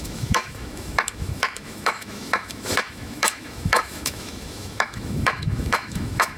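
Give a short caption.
Hatchet chopping into an upright hazel log, hewing it flat into a ski.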